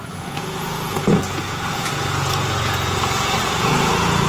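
A steady low engine-like hum, with a single sharp click about a second in and a hiss that builds over the last couple of seconds.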